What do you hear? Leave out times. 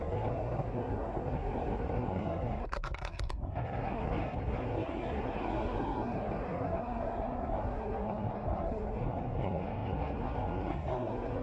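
Steady, loud wind rushing over the microphone of a camera carried in flight under a paraglider.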